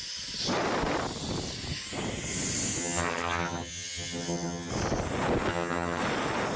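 Loud wind rushing and buffeting on a handheld camera's microphone during a fast zipline descent, swelling and dropping in several gusts.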